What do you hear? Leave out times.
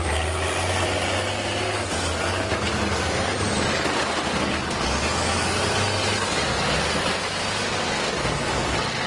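Several old school buses' engines running and revving, the pitch rising and falling as the buses reverse and drive off on the restart of a demolition derby heat.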